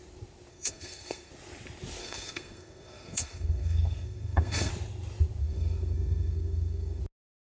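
Two sharp clicks, about a second in and again about two and a half seconds later, as the LED ceiling lights in the camper are switched off. A steady low hum starts just after the second click and cuts off abruptly near the end.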